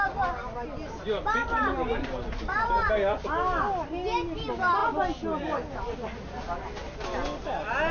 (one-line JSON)
{"title": "Par. Klimatos, Chania, Greece - local marketplace", "date": "2017-09-27 10:57:00", "description": "binaural recording - local marketplace, opens every day on a different street. vendors are pretty vocal about their merchandise. (sony d50 + luhd binaurlas)", "latitude": "35.51", "longitude": "24.01", "altitude": "10", "timezone": "Europe/Athens"}